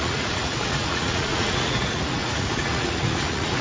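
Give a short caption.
Steady rushing of running water.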